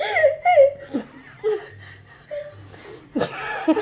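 Young child laughing in high giggles, loudest in the first second, followed by shorter, quieter bits of laughter.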